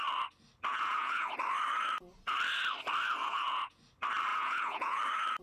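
A monkey call played over and over: four nearly identical calls, each about a second and a half long with short breaks between them, repeating like a looped recording.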